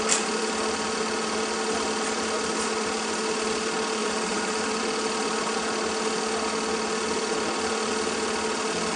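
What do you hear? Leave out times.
Film projector running: a steady mechanical whirr with a constant hum that does not change, and a few faint ticks.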